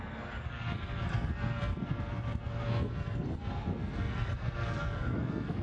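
Wind gusting on the microphone over a steady low rumble from a distant diesel commuter train, with a few faint steady tones above it.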